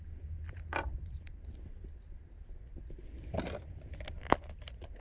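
Hands handling fishing tackle close to the mic: short rustles and small clicks, with one sharp click near the end, over a low steady rumble.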